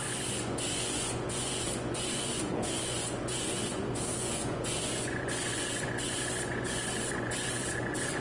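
Preval aerosol sprayer hissing as it sprays DuraCoat firearm finish onto a rifle buttstock. It goes in repeated short bursts with brief breaks about every two-thirds of a second, as a light second coat of paint is laid on.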